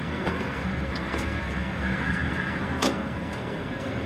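Steady running noise of a Sapsan high-speed train heard inside the carriage, with a sharp knock about three seconds in.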